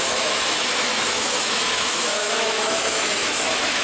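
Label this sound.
spray gun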